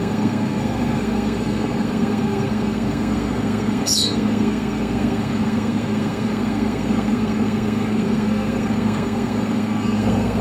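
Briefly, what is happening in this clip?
A steady low mechanical hum, like a fan or appliance running.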